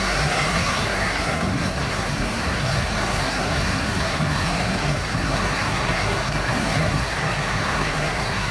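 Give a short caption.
Tractor diesel engine running steadily under load while pulling a potato harvester through the field, along with the harvester's machinery noise.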